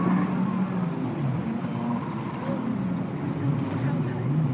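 Distant jet ski engine running across open water, its pitch wavering up and down in quick repeated swells in the second half as the throttle rises and falls.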